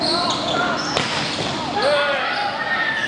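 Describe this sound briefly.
Volleyball being played in a gym: players shouting and cheering as a rally ends and the point is won, with a few sharp ball hits or slaps among the calls.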